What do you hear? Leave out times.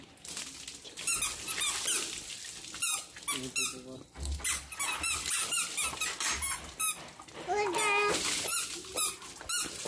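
Squeaking of hands and a wet cloth rubbing over a Bajaj Pulsar motorcycle's wet painted bodywork, in many short repeated strokes.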